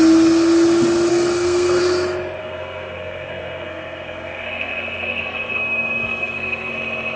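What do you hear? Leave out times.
Dual-stage Tesla turbine run on compressed air: a loud hiss of air.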